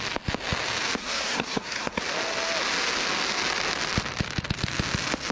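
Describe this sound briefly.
Fireworks display: a dense crackle of gold glitter shells and ground fountains, like heavy rain, broken by many sharp pops and bangs of launches and bursts.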